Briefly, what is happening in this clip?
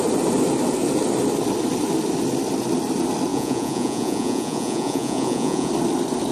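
Steady rushing of water from the spa's wall jets spraying into the raised pool spa as it is being refilled.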